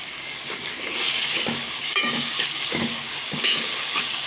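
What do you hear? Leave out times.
Sliced onions and green chillies sizzling in hot oil in a metal pan, with a steel ladle clinking and scraping against the pan as it stirs.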